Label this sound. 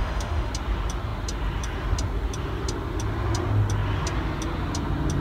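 turn signal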